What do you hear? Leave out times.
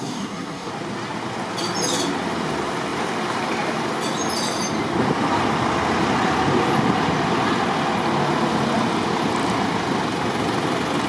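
A car driving on town streets.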